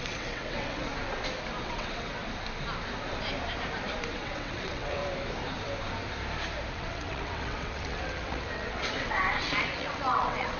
Buddhist Tzu Chi General Hospital, Taiwan - in the hospital
In the hospital lobby
Binaural recordings
Zoom H4n+ Soundman OKM II + Rode NT4
Hualian City, Hualien County, Taiwan, 24 February 2014